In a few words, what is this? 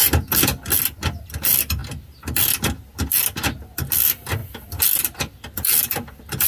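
ratcheting spanner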